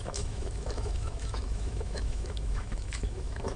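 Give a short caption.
Close-miked chewing and wet mouth sounds of someone eating beef rendang with rice, with irregular smacks and small clicks.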